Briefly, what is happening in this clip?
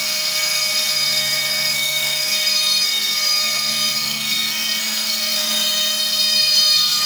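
Homemade gantry CNC router cutting a board. The router serving as its spindle runs with a steady high whine.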